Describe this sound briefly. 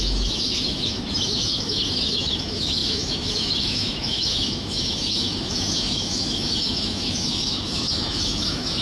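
Many birds chirping at once in a dense, steady, high twittering chorus, with a faint low background hum underneath.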